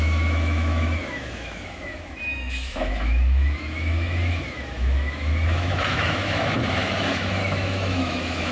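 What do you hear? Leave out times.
Heavy construction vehicle's diesel engine running and revving, its low rumble swelling and dropping.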